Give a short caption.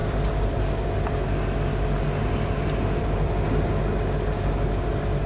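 A steady low hum with a few constant tones and an even hiss underneath.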